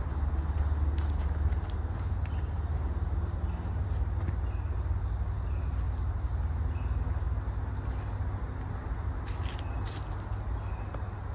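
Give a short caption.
Steady, high-pitched, unbroken chorus of crickets and other insects.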